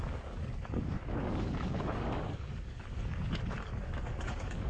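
Wind rushing over the microphone of a downhill mountain bike on a trail descent, with a steady low rumble and scattered sharp rattles and clicks from the bike.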